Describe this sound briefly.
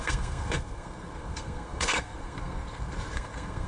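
Sharp plastic clicks and knocks as the DeWalt DCB107 charger's plastic case is pried apart and handled.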